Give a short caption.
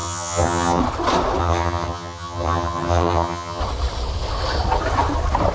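Water sloshing and splashing against a small wooden boat's hull, over a steady low rumble of wind on the microphone, with a few sharp clicks now and then.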